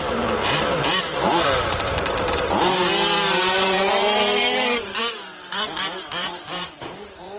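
Radio-controlled 4WD short-course race trucks' engines revving up and down as they race by. One truck passes close and loud about two and a half seconds in, holding a steady high note for a moment before fading away.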